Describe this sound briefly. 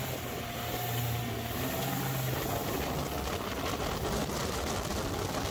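Open sandrail driving over sand dunes.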